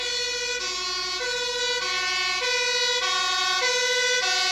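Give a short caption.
Dutch fire engine's two-tone siren, alternating steadily between a high and a low note.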